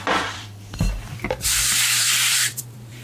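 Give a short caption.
Hands handling soft yeast dough on a floured wooden cutting board, with rubbing, patting and light knocks.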